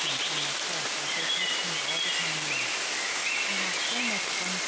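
Steady rain noise, with a faint, low-pitched voice speaking underneath it.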